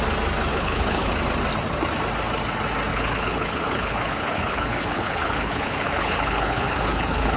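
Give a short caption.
Lonking forklift's engine running as it manoeuvres.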